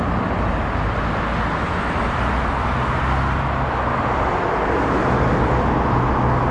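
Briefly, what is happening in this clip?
Steady road traffic noise from a busy multi-lane highway: many cars passing underneath, a continuous rush of tyres and engines with a deep rumble.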